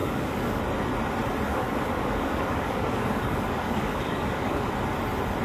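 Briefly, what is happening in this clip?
Moving walkway running, heard while riding it, as a steady low rumble.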